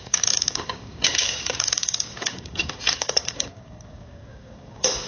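Torque wrench ratchet clicking in quick runs as it winds down a large nut on a transfer case's drive shaft flange. A pause follows, then a single sharp click near the end.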